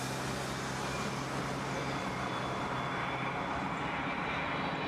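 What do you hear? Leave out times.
Twin GE90 turbofan engines of a Boeing 777-300ER on landing approach: a loud, steady rush of jet noise that grows slightly as the aircraft comes closer.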